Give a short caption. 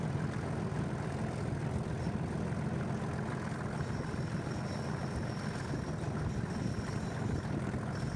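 English Electric 12CSVT V12 diesel of a Class 37 locomotive running under power, heard close from the cab side window.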